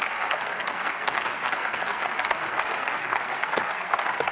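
Steady applause from a large group of people clapping.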